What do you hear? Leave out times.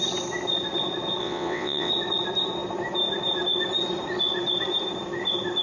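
Forest ambience: a songbird sings bouts of short chirping phrases, several times, over a steady high-pitched insect drone.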